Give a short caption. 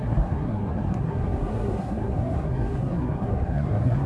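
Steady running noise of the Marine Liner electric train heard from inside the passenger car: an even low rumble of wheels on rails.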